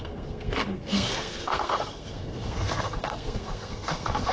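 Plastic bags and packaging rustling and crinkling as items are handled, with scattered small taps and clicks.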